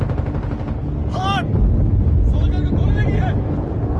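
Rapid automatic gunfire of a film battle scene, starting suddenly, with a heavy low rumble that swells about two seconds in and brief shouted voices over it.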